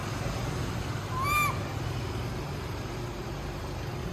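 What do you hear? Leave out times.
Steady low rumble of street traffic.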